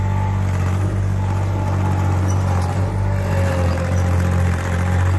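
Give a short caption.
Cormidi C1500 mini skid steer's engine running steadily under throttle with a faint whine above it, dipping briefly a few times as the tracked loader is maneuvered and its grapple worked.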